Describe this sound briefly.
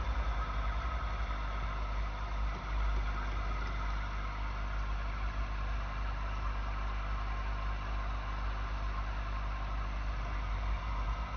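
Steady low hum of an aquarium air pump, with the bubbling of an air-driven sponge filter.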